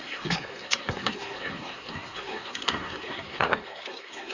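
Wet eating sounds of a person eating cooked crab by hand: sucking and slurping meat and juice from the shell and fingers, broken by several sharp smacks and clicks.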